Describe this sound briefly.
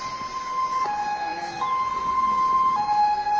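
Fire engine and ambulance sirens in several patterns.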